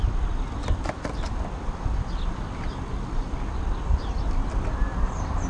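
Blackbird on a corrugated roof sheet: a quick run of sharp taps on the hard sheet about half a second in, then a few faint, short, high chirps, over a low rumble.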